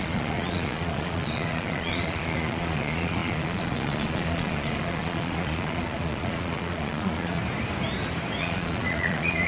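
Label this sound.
rooster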